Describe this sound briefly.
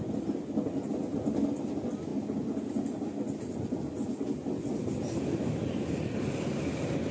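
Garib Rath Express coach running on the rails: a steady low rumble with wheels clacking over rail joints.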